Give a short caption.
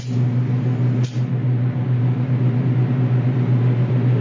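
Automatic wheel-painting booth at work: a steady low hum from the machine and its extraction fan.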